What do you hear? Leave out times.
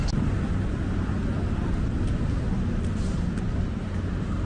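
City street traffic noise: a steady, low rumble of passing vehicles.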